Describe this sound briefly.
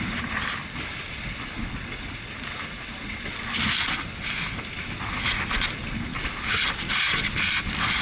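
Wooden GP14 sailing dinghy beating through choppy water: irregular splashes and slaps of waves and spray against the hull over a steady rush of water and wind.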